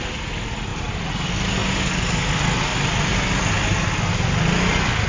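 Small motorcycle engine running at low speed close by, getting louder about one and a half seconds in.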